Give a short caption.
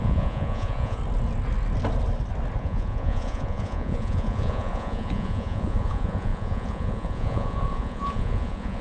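Steady rumbling noise of a bicycle ride: wind buffeting the microphone and tyres rolling on the path, heaviest at the low end.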